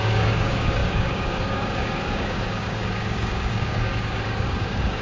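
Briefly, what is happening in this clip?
Claas Arion 650's 6.8-litre six-cylinder diesel engine running steadily as the tractor pulls a Lemken reversible plough.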